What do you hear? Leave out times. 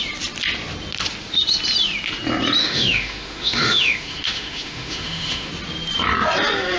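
A series of short, high animal calls, each rising and falling in pitch.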